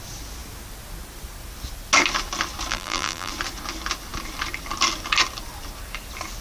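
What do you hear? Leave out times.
Plastic drinks bottle of a homemade treat dispenser spinning on its bamboo rod, with dry treats rattling inside.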